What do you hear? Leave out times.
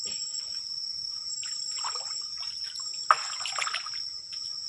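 Water splashing and sloshing in irregular bursts as a man standing in the water hauls up a fish net.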